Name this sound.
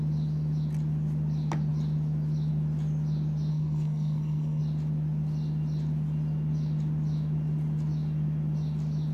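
hum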